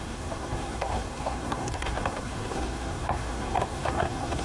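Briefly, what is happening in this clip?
Scattered small clicks and taps of a sewing machine's presser foot and its fittings being handled while the foot is changed.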